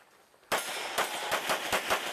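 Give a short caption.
Pistol fire in rapid strings of several shots each, about five strings with short pauses between them as the shooter moves between positions.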